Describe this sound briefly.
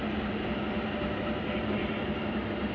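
HBU 20 diesel-electric locomotive's engine idling with a steady drone and hum while the train stands waiting, heard first inside the cab.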